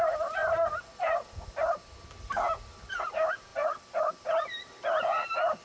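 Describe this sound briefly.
Beagles baying as they run a rabbit's scent trail: a quick string of short barks with a few longer, wavering howls.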